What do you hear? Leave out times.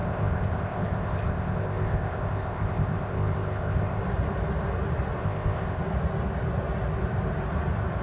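Steady drone of a 2008 Mercedes-Benz Axor truck's diesel engine with tyre and road noise, heard inside the cab while cruising at an even speed.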